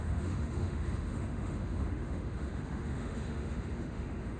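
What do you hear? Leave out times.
Freight train of boxcars and covered hoppers rolling past steadily: a continuous low rumble of steel wheels on the rails.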